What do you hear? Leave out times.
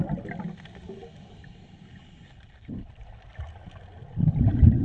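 Scuba regulator exhaust heard underwater.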